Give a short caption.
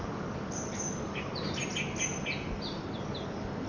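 Pond-side outdoor ambience.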